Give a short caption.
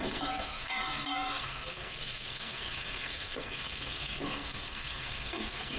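Cut vegetables and tomatoes sizzling in hot oil in a stainless steel pot, with a steady high hiss, while a steel ladle stirs them and gives a few short scrapes against the pot. This is the sautéing stage of a kuzhambu base.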